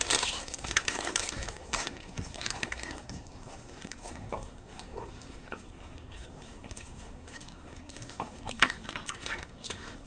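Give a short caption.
Several people biting into and chewing crisp, stuffed fuchka (panipuri) shells at close range.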